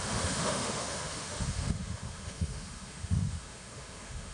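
Wind gusting on the microphone: irregular low bumps over a steady hiss, which drops about two seconds in.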